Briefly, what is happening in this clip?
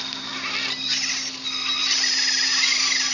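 High electric-motor and gear whine of a radio-controlled rock crawler working over rocks, coming in spurts and rising and falling with the throttle over a steady low hum.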